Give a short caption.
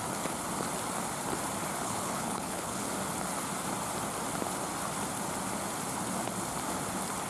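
Steady rain falling, a constant hiss dotted with scattered sharp ticks of individual drops.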